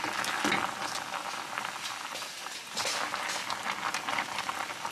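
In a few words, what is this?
boiling soup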